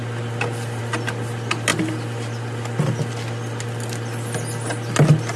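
Knocks and scrapes of schedule 40 PVC drain pipe and fittings being handled and pushed together during a dry fit: a few scattered knocks, the loudest about five seconds in, over a steady low hum.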